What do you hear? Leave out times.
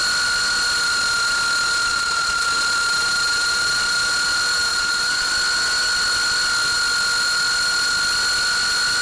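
A GEPRC CineLog35 3.5-inch FPV drone's brushless motors and propellers whining steadily in cruise flight, loud, with a high steady tone that creeps slightly higher in pitch over the flight.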